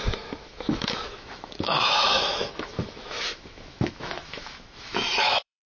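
Close sniffing and breathing with scuffs and a few sharp knocks of feet or hands on rock, in the echo of a small cave; loudest is a long noisy breath or sniff about one and a half seconds in. The sound cuts off abruptly near the end.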